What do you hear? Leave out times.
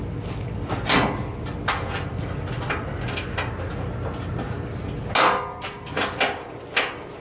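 Sharp knocks and clanks from a riding mower's hood panel being handled and worked on.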